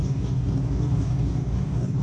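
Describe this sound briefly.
Chevrolet Camaro Z28's V8 engine idling steadily at the exhaust.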